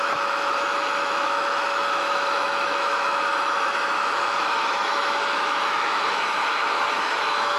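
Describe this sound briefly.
Vacuum cleaner running steadily: a constant motor whine over a rush of air.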